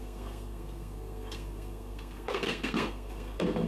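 Clicks and knocks of a spice jar being handled and set down on a wooden chopping board, in two quick clusters over the second half, over a steady low hum.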